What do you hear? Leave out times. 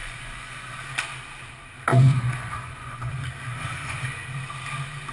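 Ice hockey rink sounds over a steady low hum.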